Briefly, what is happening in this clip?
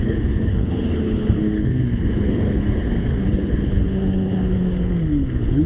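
Sportbike's inline-four engine running at a steady cruise, heard from the rider's seat over heavy wind rush.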